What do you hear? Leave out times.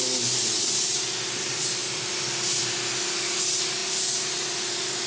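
Gravity-feed air spray gun hissing steadily as it sprays wood finish, with a steady hum underneath.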